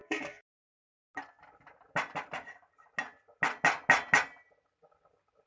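Metal clanks of a steel vessel knocking against the rim of an aluminium cooking pot as milk is poured in, about ten knocks, ending in a quick run of four a little after halfway. Near the end, faint small bubbling from the milk heating in the pot.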